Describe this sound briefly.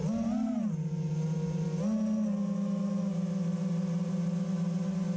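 FPV quadcopter's brushless motors and propellers whining, heard from the camera on the quad.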